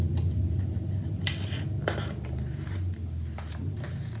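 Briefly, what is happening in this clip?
Pages of a hardcover picture book being handled and turned.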